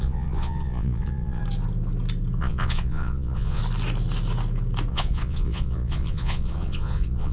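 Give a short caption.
Close-up eating sounds: biting and chewing grilled chicken, with many small sharp crunches and wet mouth clicks scattered throughout. A steady low hum runs underneath.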